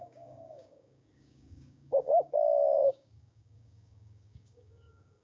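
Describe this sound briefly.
Spotted dove cooing.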